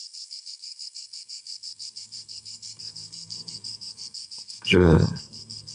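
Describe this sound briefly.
Crickets chirping steadily at night in a fast, even pulse.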